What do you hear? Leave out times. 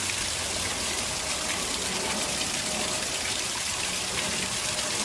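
Small waterfall splashing down a rock grotto into a pool: a steady rush of falling water.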